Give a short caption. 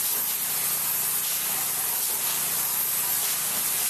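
Spray foam insulation gun hissing steadily as it sprays polyurethane foam, with a faint low hum beneath.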